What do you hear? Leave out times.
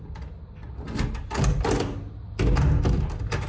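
Key worked in an apartment door lock: a series of metallic clicks and clunks from the lock bolt and lever handle.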